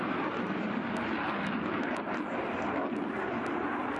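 Su-27 fighter jet's twin AL-31F turbofan engines running overhead, a loud, steady noise throughout.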